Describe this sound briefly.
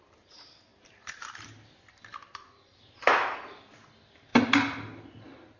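Eggs being cracked against the rim of a plastic food-processor bowl.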